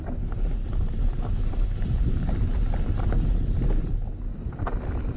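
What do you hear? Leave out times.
Mountain bike rolling fast down a rocky gravel trail: wind buffeting the microphone over a constant rattle of tyres on loose stones, with many sharp knocks and clatters as the bike hits rocks.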